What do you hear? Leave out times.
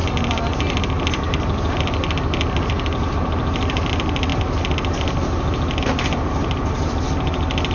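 Cabin running noise of a KiHa 121 diesel railcar under way: a steady low engine drone with wheel and rail noise, heard from inside the car.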